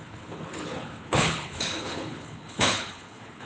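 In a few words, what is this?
knocks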